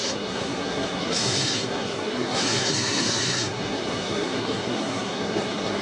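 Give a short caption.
Metal lathe running steadily while the tool cuts an old bearing bush, thought to be cast iron, with a high cutting hiss over the machine's hum.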